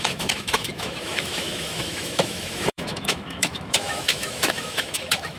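Long-handled hoes scraping and chopping into a heap of gravel, sand and cement on a concrete floor, with irregular sharp clinks of stones, about two or three a second.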